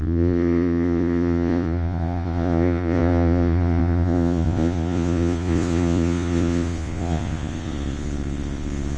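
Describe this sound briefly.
Kawasaki KX450F's single-cylinder four-stroke engine running on trail, revving up and down as the throttle is worked, with rattling and clatter from the bike over rough ground.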